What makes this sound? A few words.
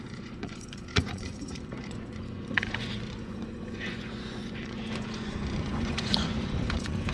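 boat motor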